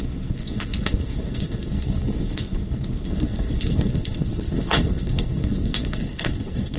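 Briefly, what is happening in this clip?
Wood logs burning in a fireplace, crackling in sharp snaps over a steady low rumble of flame.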